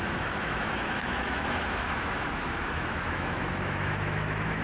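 Street traffic: engines and tyre noise of passing vehicles. A low engine hum builds in the second half as a vehicle passes close, loudest just before the end.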